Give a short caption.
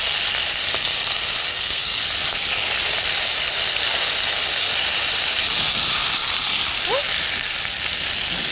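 Diced onion and minced garlic sizzling in hot bacon drippings in a frying pan.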